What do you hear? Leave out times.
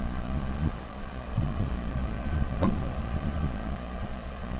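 Truck-mounted crane's diesel engine running steadily, driving the hydraulics as the boat is lowered.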